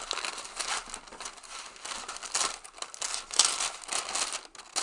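Tissue paper crinkling and rustling as scissors cut through its sticker seal and the paper is folded open.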